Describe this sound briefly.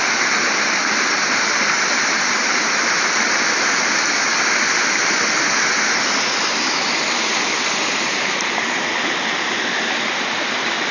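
Waterfall and cascading stream.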